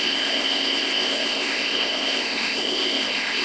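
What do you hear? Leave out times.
Small electric mixer grinder running in pulses with its small jar, grinding soaked flax and basil seeds into a thick paste.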